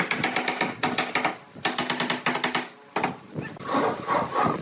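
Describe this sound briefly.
A corded electric drill boring into pine, running in stretches and stopping between them.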